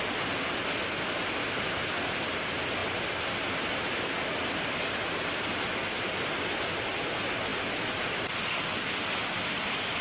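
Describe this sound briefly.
Pressurised water jetting from a burst main water supply pipe: a loud, steady rush of spray.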